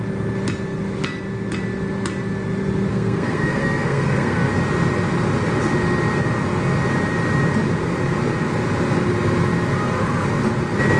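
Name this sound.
hammer, belt grinder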